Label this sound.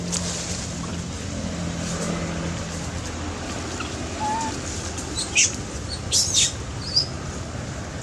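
ambience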